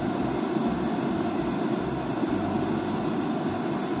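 Gas torch burning steadily, a constant rushing noise as its flame is held against a wooden block.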